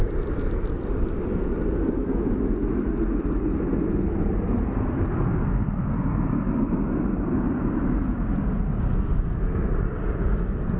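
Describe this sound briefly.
Jet engines of a twin-engine airliner rolling down the runway: a loud, steady rumble with a hiss above it.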